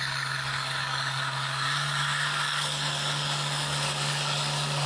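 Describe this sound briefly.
International Harvester farm tractor's diesel engine held at full throttle under heavy load as it drags a weight-transfer pulling sled, a steady, unbroken drone.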